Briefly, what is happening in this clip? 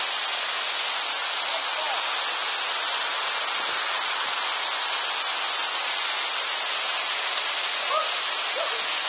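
Large waterfall plunging into its pool, heard up close at its base: a loud, steady rush of falling water and spray that does not change.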